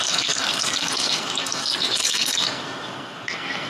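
Water poured from a pitcher splashing onto sliced oranges in a stainless steel pot, stopping about two-thirds of the way through; a faint click near the end.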